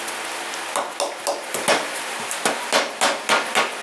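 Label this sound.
mallet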